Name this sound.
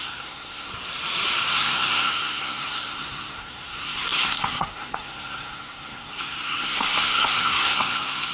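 water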